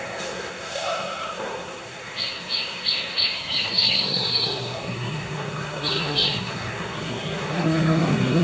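Bird chirping: a quick run of about eight short, falling chirps, a pause, then two more. Under it there is a low rumble, like a vehicle engine, that grows louder near the end.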